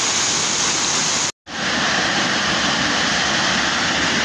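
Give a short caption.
Waterfall water pouring over rock ledges and splashing into a plunge pool: a loud, steady rush of noise.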